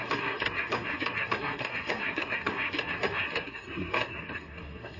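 Yanmar single-cylinder diesel engine running just after a hand-crank start, with a regular knocking beat.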